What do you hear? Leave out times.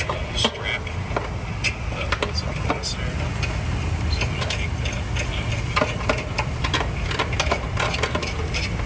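Irregular small clicks and taps of wires, spade connectors and a metal-cased dual run capacitor being handled inside an AC condenser's control box, over a steady low rumble.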